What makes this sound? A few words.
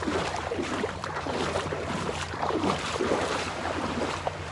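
footsteps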